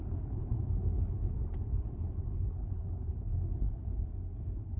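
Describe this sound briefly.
Steady low road and engine rumble of a car driving, heard from inside the cabin.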